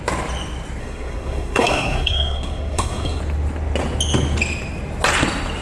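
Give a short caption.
Badminton rackets hitting the shuttlecock in a rally: a quick, uneven run of sharp hits, several with a brief ringing ping of the strings.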